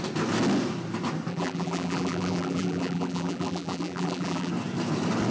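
Plymouth Superbird race car's 426 cubic-inch V8 idling loudly, with a steady pulsing beat and a slight rise in revs near the end.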